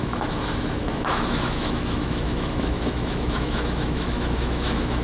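Chalk writing on a blackboard: faint scratching strokes, with one sharper tap of the chalk about a second in.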